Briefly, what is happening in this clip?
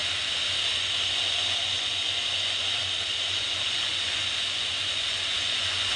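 Steady rush of airflow past a PIK-20 sailplane in gliding flight, heard as wind on a camera mounted on the tail. It is a constant loud hiss, brightest in a high band, over a steady low rumble.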